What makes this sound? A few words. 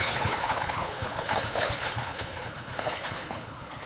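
vehicle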